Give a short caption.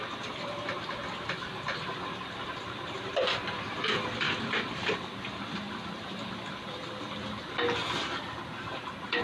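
Thick tomato-based pork stew simmering in a metal wok, a steady low bubbling hiss.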